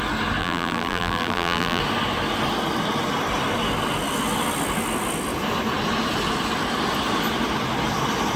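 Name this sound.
rumble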